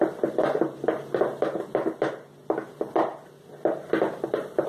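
Spoon stirring a thick, sticky slime mixture in a glass bowl: irregular clicks and knocks of the spoon against the glass, several a second.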